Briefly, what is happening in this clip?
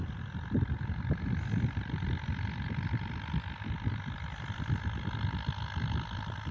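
Wind buffeting the microphone in uneven gusts, over the faint steady running of a distant Steyr 8073 tractor engine pulling a plough.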